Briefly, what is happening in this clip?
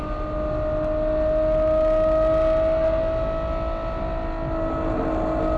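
Ferrari 812 GTS's 6.5-litre naturally aspirated V12 with Novitec exhaust, heard from the driver's seat, holding a steady drone while cruising at motorway speed.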